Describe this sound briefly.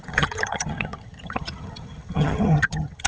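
Underwater water noise picked up by a submerged camera.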